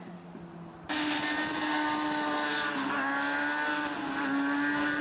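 Sportbike engine, faint at first, then suddenly much louder about half a second in, running at high revs with its pitch dipping and rising again as the bike wheelies past.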